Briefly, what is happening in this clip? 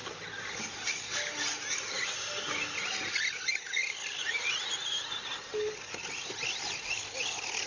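Radio-controlled race cars' motors whining as they race past, the high pitch rising and falling many times as they accelerate and slow.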